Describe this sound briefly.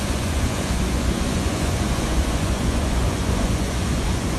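Athirappilly Falls, a large waterfall, giving a steady, even rush of falling water that fills every pitch from deep rumble to hiss.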